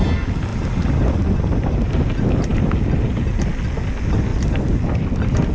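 Wind buffeting the microphone of a camera riding on a moving mountain bike, over a steady rumble of knobby tyres rolling on a loose gravel dirt track. Scattered sharp clicks and knocks from the bike and stones come through the rumble.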